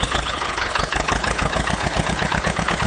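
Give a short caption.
Tractor diesel engine running with a fast, steady chugging knock.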